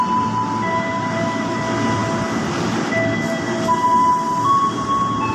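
KRL Commuter Line electric train running alongside the platform: a steady rumble of wheels on rails, with an electric whine whose pitch jumps between a few steady notes several times.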